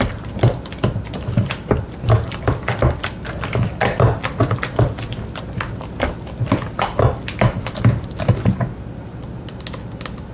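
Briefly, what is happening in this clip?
Metal spoon stirring a thick, wet cornbread dressing mixture in a plastic mixing bowl: quick clacks and scrapes of the spoon against the bowl.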